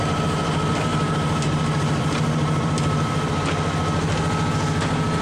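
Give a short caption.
Ford L9000 plow truck's diesel engine running steadily under load while plowing, heard inside the cab, with a thin steady high whine above it and a few faint rattles.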